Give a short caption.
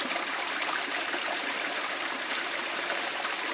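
Small waterfall trickling down a rock face and splashing steadily into a shallow pool of a mountain stream.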